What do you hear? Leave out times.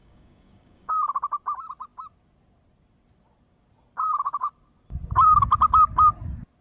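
Zebra dove (perkutut) cooing.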